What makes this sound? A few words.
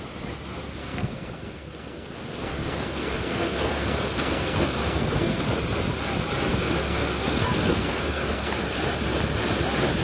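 paddle wheel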